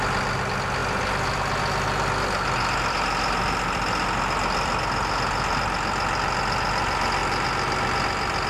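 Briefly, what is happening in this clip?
The John Deere 4560 tractor's 7.6-litre six-cylinder diesel engine running steadily at a low, even speed, with no change in engine speed.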